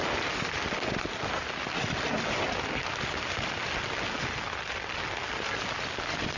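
A steady patter of small taps and crackles, with one sharp, louder tap a little over a second in.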